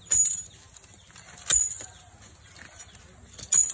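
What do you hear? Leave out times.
Steel digging bars striking into a hard-packed termite mound.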